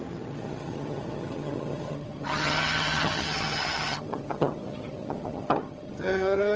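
Cordless drill running hard for about a second and a half as it drives into wooden boards, followed by a few sharp knocks. A voice comes in near the end.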